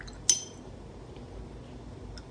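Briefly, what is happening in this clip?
Light clinks of a paintbrush against a porcelain watercolour palette.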